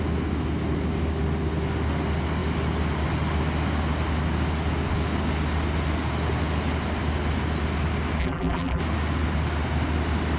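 Steady background traffic noise from the expressway, an even rush with a constant low hum.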